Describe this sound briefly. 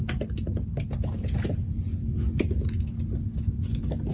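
Kittens batting a small ball around on paving stones: scattered light clicks and taps of paws and ball, a few louder than the rest, over a steady low rumble.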